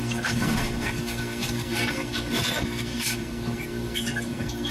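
Rustling and a series of small clicks from hands handling things, then, from about four seconds in, cold water pouring from a plastic bottle into an open insulated tumbler, giving a thin ringing tone. A steady low hum runs underneath.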